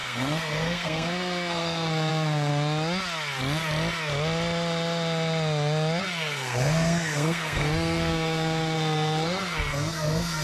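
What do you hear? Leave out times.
Two-stroke chainsaw bucking a felled spruce log, its engine pitch rising and dipping over and over as it revs up and bogs into the wood.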